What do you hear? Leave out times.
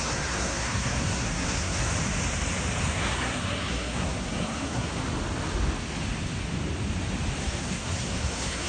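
Sea surf washing on a beach, a steady rushing hiss, with wind buffeting the microphone.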